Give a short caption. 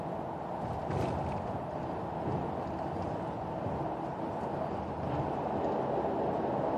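Steady road and engine noise inside a moving coach bus: an even low rumble, with a couple of brief bumps.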